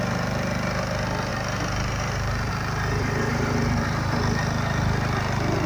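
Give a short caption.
Small engine of a walk-behind two-wheel tractor running steadily as its rotary tiller works the soil, a low even hum.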